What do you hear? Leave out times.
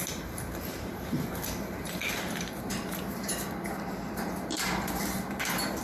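Green-cheeked conure's claws and beak clicking on the metal wire of its cage as it climbs.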